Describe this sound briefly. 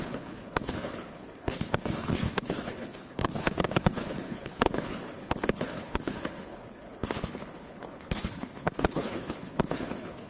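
Professional fireworks display: aerial shells launching and bursting with crackling.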